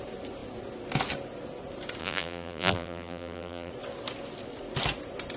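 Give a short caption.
A wire potato masher pressed repeatedly into thick fluffy slime topped with glitter flakes, giving soft sticky crackles and squishes over a steady faint hiss.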